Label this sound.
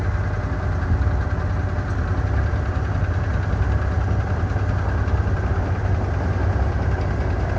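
diesel engine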